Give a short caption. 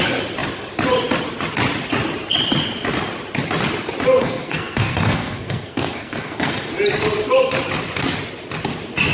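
Basketballs dribbled on a hardwood gym floor.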